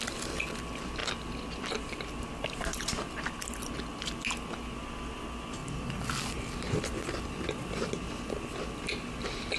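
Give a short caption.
Close-miked eating of large soft Crumbl cookies: bites and chewing with many small wet mouth clicks, over a faint steady hum.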